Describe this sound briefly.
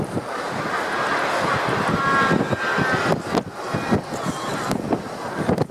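Wind buffeting the camera's microphone: a steady rushing noise broken by frequent, irregular knocks.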